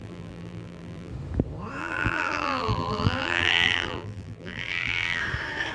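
Female Persian cat in heat yowling twice while mounted by the tom. The first long cry dips and then rises in pitch, and the second follows after a short gap. This is the mating cry a queen gives as the mating ends and she breaks away.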